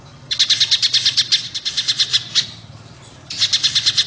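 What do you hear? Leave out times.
A little spiderhunter singing.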